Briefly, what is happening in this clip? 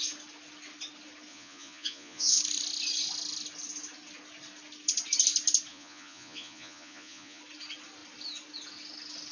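Caged blue nuthatch giving short, high, rapid trills, four loud bursts with thin high notes between, over a steady low hum.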